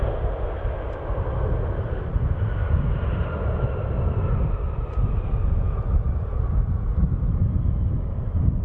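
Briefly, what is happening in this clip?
A Ryanair Boeing 737-800's twin CFM56 jet engines at high power as it rolls down the runway. There is a steady deep rumble, and a whine that slides down in pitch as the plane moves away.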